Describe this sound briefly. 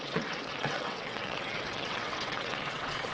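Thick sauce sizzling and bubbling in a nonstick frying pan, with many short taps and scrapes from a plastic spatula against the pan.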